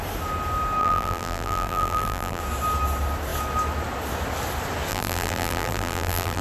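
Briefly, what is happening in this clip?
Steady low city street rumble.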